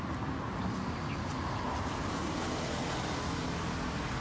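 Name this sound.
traffic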